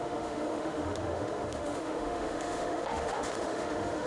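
Hands sprinkling dry rub onto a raw chuck roast and patting it in, with soft taps and a couple of louder pats about three seconds in, over the steady hum of a running Pit Boss pellet smoker.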